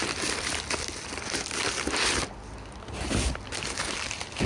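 Package wrapping being torn open and crinkled by hand, with the longest, loudest tear about two seconds in and a few shorter crackles after it.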